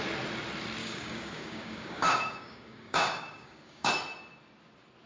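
A hammer striking metal three times, a little under a second apart, each blow ringing briefly.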